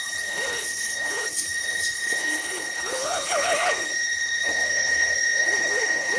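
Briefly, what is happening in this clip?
Axial SCX10 Honcho RC crawler's electric motor running with a steady high whine as the truck climbs over dirt, with wavering vocal calls in short phrases repeatedly over it.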